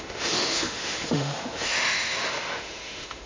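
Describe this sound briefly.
Passengers getting out of a car: rustling, a run of small clicks and knocks.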